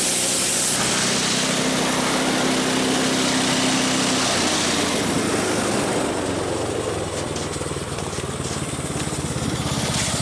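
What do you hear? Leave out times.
Homemade bandsaw mill sawing a poplar log, its band blade hissing through the wood over the steady running of its 9.5 hp snowblower engine.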